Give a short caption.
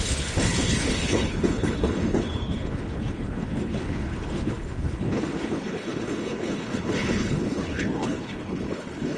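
Loaded freight cars rolling slowly past: a steady rumble of steel wheels on rail, with bursts of clacking as wheelsets cross rail joints.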